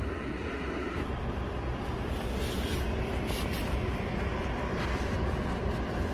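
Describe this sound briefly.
Steady low rumble and rushing noise heard from inside a car in a snowstorm: the vehicle's running noise mixed with wind.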